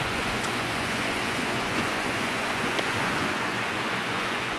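Sea surf washing onto the beach: a steady rushing noise, with a couple of faint ticks about two and three seconds in.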